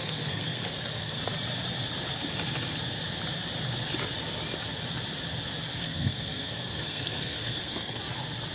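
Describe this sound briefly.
Steady insect chorus, an even high-pitched buzz, over a low steady hum, with an occasional faint tick.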